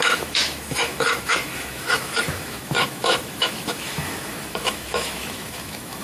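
Short, irregular rasping scratches and scrapes on a wooden cat scratcher during a kitten's play, with a toy rubbed against the wood, dying away about a second before the end.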